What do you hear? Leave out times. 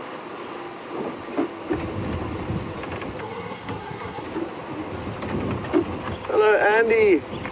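Open safari vehicle driving slowly along a rough dirt track: a steady engine hum with road and body noise.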